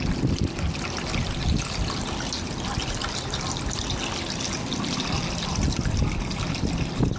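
Fresh water trickling and splashing out of a boat's scupper onto a manatee's snout as it drinks, with irregular low splashes and gurgles.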